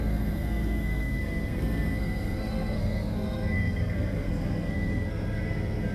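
Helicopter cabin noise in flight: a loud, steady drone of the rotor and turbine engine with a thin high whine over it. It cuts off suddenly near the end.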